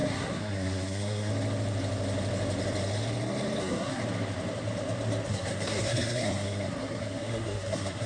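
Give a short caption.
1970 Chevelle SS 396's big-block V8 running and being revved a couple of times.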